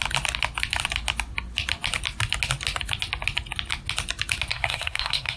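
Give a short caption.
Continuous typing on an Absolem split mechanical keyboard fitted with KTTeron switches (Gateron Milky Yellow housings with KTT long-pole stems) and PBT keycaps on 3D-printed PLA plates. It is a fast, dense run of keystroke clacks with a few brief pauses.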